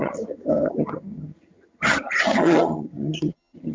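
Indistinct voices in a small room, in short broken stretches with a brief pause, picked up faintly and unclearly with no words made out.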